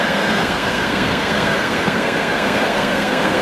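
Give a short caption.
ED4M DC electric multiple unit passing at speed: a steady rumble and rush of wheels on rail.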